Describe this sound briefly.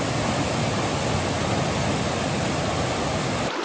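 Mountain creek water running over rocks.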